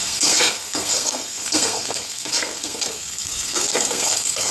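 Chopped onion and green chilli sizzling in hot oil in a black wok-style pan, stirred with a white spatula that scrapes the pan in quick, irregular strokes, the loudest about half a second in.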